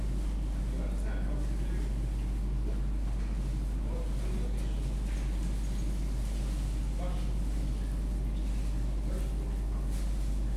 Balti Jaama Kohvik, Tallinn, Estonia - Cheburek commons
A genuine blend of pan- and post-Soviet cultures, a low-threshold eatery for all, and a genuine common of sorts, wrapped in the smell and sound of chebureki deep in the frying.
1 March 2014, ~13:00